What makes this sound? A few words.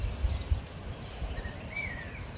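birds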